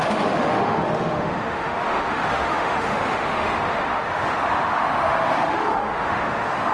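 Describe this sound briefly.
Motorway traffic passing below: a steady rush of tyre and engine noise from lorries and cars.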